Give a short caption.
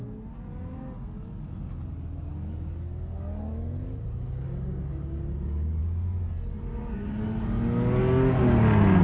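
Several car engines running and revving up and down, heard from inside a car's cabin.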